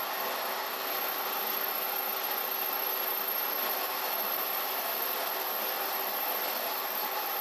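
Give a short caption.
Milling machine spindle running while an end mill is plunge-fed by hand into a metal block.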